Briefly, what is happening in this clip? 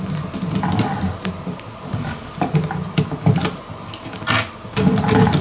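Plastic K'nex rods and connectors clicking and snapping as they are handled and fitted together: faint, irregular sharp clicks, a few of them louder.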